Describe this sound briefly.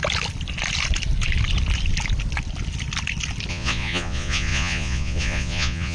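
Hands squelching and sloshing through wet mud and shallow water, with scattered wet slaps and splashes.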